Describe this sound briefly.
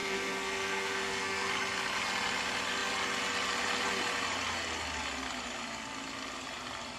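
Phipps & Bird Model 300 six-paddle lab stirrer running: an electric motor and drive whining steadily.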